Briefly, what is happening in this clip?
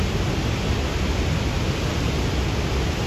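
Steady roar of Niagara Falls: a loud, unbroken rush of falling and churning water, deepest at the low end.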